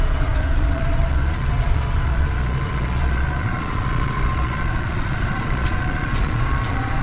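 New Holland TD85 tractor's turbocharged diesel engine running steadily under load as it pulls a disc harrow, heard from inside the cab. A faint turbo whine sits over the low drone, and a few sharp clicks come through, one early and three close together near the end.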